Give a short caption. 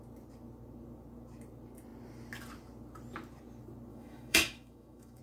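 An egg cracked against the rim of a mixing bowl.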